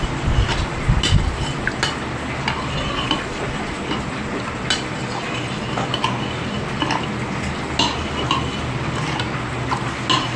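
A spoon stirring thin sauce in a bowl, with a sharp clink each time it knocks the bowl's side, about half a dozen times, over a steady hiss.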